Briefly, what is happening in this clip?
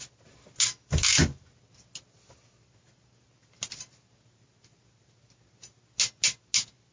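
Sharp clicks and a short clatter of metal hand tools and small plastic connector parts being handled and set down on a table.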